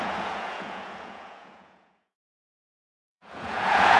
Soundscapes > Other
CRWDReac-SOCCER Millerntor Stadium Crowd Reaction Excited 01 PHILIPP FEIT FCSP 29.546 Sound Of Sankt Pauli
Authentic live recording from FC St. Pauli’s Millerntor Stadium, capturing the collective excitement of 29,546 passionate fans. The crowd roars with energy as the atmosphere swells — voices rise, anticipation builds, and a wave of cheers and shouts fills the stands.